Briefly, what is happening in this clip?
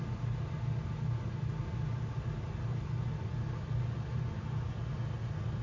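LG system air conditioner outdoor unit (LRP-N2908M2) running with its service panel open.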